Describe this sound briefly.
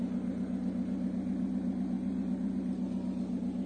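Ferrari California's V8 engine idling steadily.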